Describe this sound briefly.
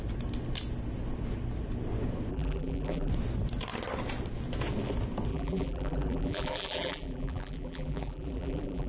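Plastic LEGO bricks clicking and clattering as they are handled by hand: picked out of a loose pile and pressed onto a build, with scattered single clicks and several short bursts of rattling.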